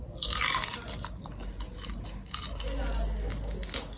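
A bite into a raw celery stalk: a crisp snap about half a second in, followed by crunchy chewing.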